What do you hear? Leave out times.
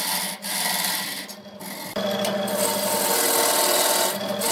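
Wood lathe running while a hand tool scrapes and rubs against a spinning workpiece made from pencils.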